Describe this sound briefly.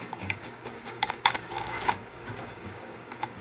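White plastic spoon tapping and scraping against the inside of a glass tumbler as it presses kinetic sand down: an irregular run of sharp clicks with a faint gritty hiss of sand.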